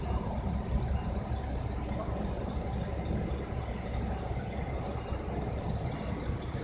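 Diesel engines of heavy mobile cranes running steadily while holding a locomotive lifted in slings.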